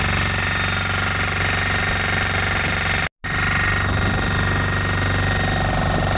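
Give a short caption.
Motorboat engine running steadily under way, a constant low hum with no change in speed.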